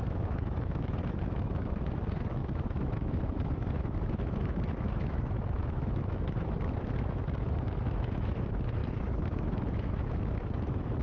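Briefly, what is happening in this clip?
Motorcycle riding noise at road speed.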